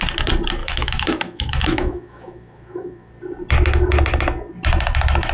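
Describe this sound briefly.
Fast, continuous typing on a Freebird 60 60% mechanical keyboard fitted with JWK Black linear switches, its tray mount modded into a gasket-style mount.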